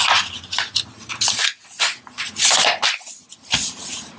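A sheet of paper rustling and crinkling as hands fold it in half lengthwise and smooth the fold flat, in a series of short, irregular rustles.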